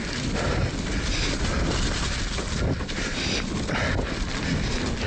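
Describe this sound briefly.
Commencal Meta HT hardtail mountain bike rolling over a rocky, loose trail: tyre and trail noise with frequent irregular knocks and rattles as the bike hits rocks, and wind buffeting the microphone.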